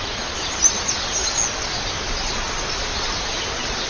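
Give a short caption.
Creek water running steadily, with small birds chirping and singing at intervals.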